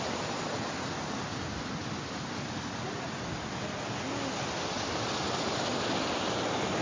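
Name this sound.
floodwater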